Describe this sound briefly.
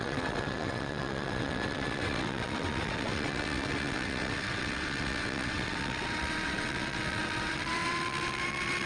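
RC Zephyr V-70 model plane in flight, heard from a camera on its wing: the motor gives a steady whine that steps down and back up in pitch a few times as the throttle changes.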